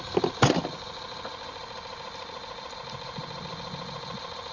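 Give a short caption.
Water lapping and trickling against a fishing boat's hull, under a steady faint whine, with scattered knocks and two brief hisses.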